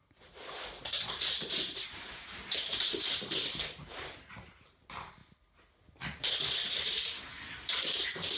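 A pug and a Maine Coon kitten scuffling in play on a shag rug: two spells of scratchy scrabbling, each a few seconds long, with a quiet gap between them.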